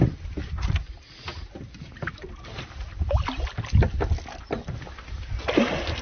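Water slapping and knocking against a small boat's hull in irregular low thumps, with a splash from a hooked catfish thrashing at the surface about five and a half seconds in.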